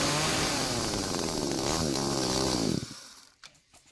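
Makita two-stroke petrol chainsaw running, its revs rising and falling, then the engine cuts out about three seconds in.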